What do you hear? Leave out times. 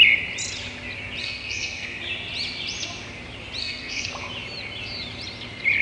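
Small birds chirping and twittering in quick runs of short, high chirps, over a faint steady hum.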